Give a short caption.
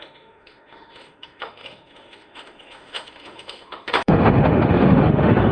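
Brass barrel bolt on a wooden door clanking and a padlock clicking as it is locked with a key, a handful of separate metallic clicks.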